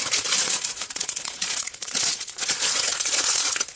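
Thin clear plastic bags crinkling irregularly as hands handle them and tuck small packets of diamond-painting drills inside.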